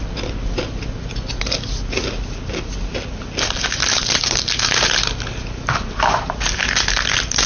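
Hands crinkling and crumpling a pink LOL Surprise doll wrapper while peeling it open, a dense run of crackles that grows louder and busier about three and a half seconds in.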